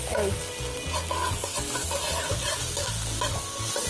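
Metal spoon stirring and scraping food frying in hot oil in a metal pot, over a steady sizzle. The spoon knocks sharply against the pot several times, loudest near the start.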